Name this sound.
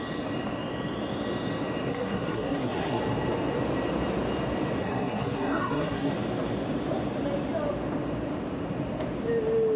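escalator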